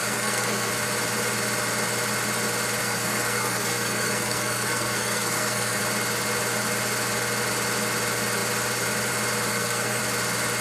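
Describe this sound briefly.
Steady, unchanging mechanical whir and hum of a running film projector. It is the noise of transferring a silent home movie, not sound from the scenes shown.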